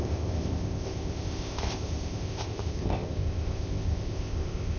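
John Deere backhoe's diesel engine running steadily at idle, a low even drone, with one brief louder sound about three seconds in.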